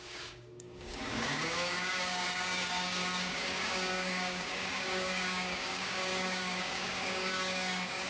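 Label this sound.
power tool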